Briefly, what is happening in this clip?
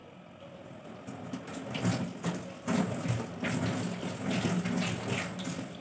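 Water splashing unevenly into a stainless steel kitchen sink as a wet dishcloth is rinsed and wrung out.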